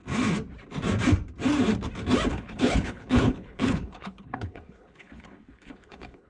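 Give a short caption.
Electric drum drain auger running with a rising motor whine.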